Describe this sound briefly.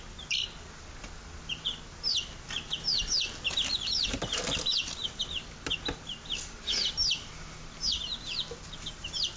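Baby chicks peeping: many short, high peeps in quick runs, going on throughout.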